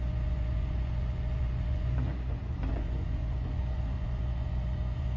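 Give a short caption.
John Deere 50G compact excavator's diesel engine running steadily at idle.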